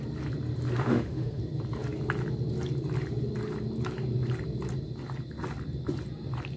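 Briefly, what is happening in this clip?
Red silicone spatula stirring and tossing cooked macaroni in a nonstick wok.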